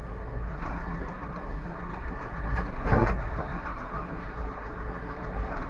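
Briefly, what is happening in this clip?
Zetor Proxima 65 tractor's diesel engine running while working with a cultivator.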